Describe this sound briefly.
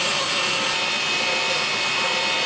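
Large bandsaw running and cutting a thick yellow cedar slab along a curve: a steady, loud noise of motor and blade in wood.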